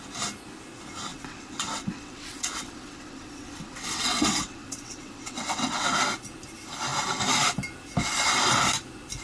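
Fingertips rubbing across a chrome-plated metal surface in about five short, rough strokes, starting about three and a half seconds in, after a few light ticks.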